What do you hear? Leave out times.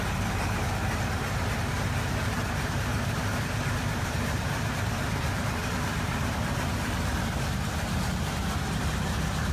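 Engine of a 1931–32 Ford roadster hot rod idling steadily.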